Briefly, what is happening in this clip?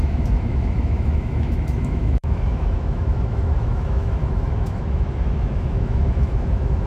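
A moving vehicle's steady low rumble.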